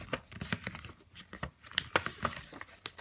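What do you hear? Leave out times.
A sheet of paper being folded and creased by hand, giving many short, irregular crinkles and crackles.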